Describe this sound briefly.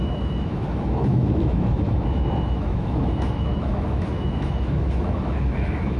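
MTR Tung Chung line train running at speed, heard from inside the carriage: a steady low rumble of wheels on rail. Several short high-pitched tones come and go over the rumble, along with a few light clicks.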